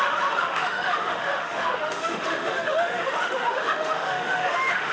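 Studio audience laughing, a steady mix of many people's laughter that holds at an even level.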